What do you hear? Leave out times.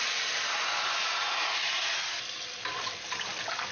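Water swishing and splashing in a stainless steel bowl as green onions are washed by hand, with small clicks and drips.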